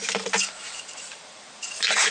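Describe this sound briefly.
A series of short rubs and scrapes from handwork on a small wooden tray: a rag wiping finish onto the sapele wood, a craft knife drawn through felt along a steel rule, and the wooden tray being handled. The strokes come in clusters with short pauses between them.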